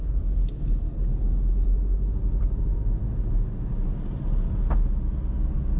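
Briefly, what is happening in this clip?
A car driving steadily: a continuous low rumble of road and engine noise, with a few faint clicks.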